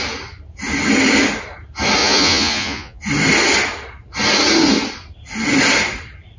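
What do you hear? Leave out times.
Bhastrika (bellows breath) pranayama: a series of loud, forceful breaths. It starts with a few slow, uneven breaths.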